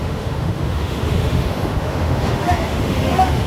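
Steady low rumble of outdoor street background noise, with faint voices about two and a half seconds in.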